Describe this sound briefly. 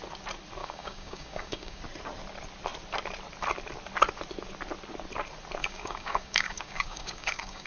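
A person chewing stir-fried pork skin close to the microphone.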